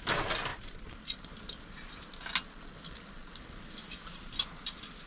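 Wood fire burning in an open clay hearth: scattered sharp crackles and pops over a low steady rumble, with a cluster of crackles near the end.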